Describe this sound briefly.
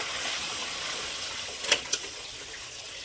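Dishwater splashing and sloshing in a basin as dishes are washed by hand, with a few sharp clatters of plates and bowls knocking together.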